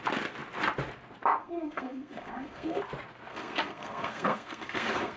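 Corrugated cardboard and plastic wrapping rustling and crinkling as a wrapped package is pulled out of a torn parcel box, with one sharp, louder crackle about a second in.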